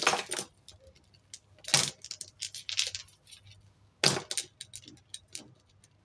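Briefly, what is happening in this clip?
Costume jewellery, metal chains and beads, jangling and clinking as pieces are rummaged through and lifted out of a heap.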